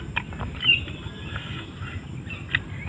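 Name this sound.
bird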